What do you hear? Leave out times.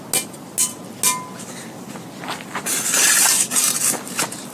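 Metal spade knocking and scraping on dirt.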